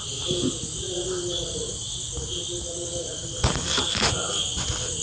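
Steady high-pitched chirring of crickets in the background, with two sharp clicks close together about four seconds in.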